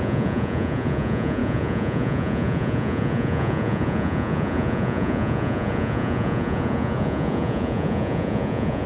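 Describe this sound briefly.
Steady cabin roar of an Embraer ERJ145 climbing out after takeoff: its rear-mounted Rolls-Royce AE3007 turbofans and rushing airflow, heard from a passenger seat.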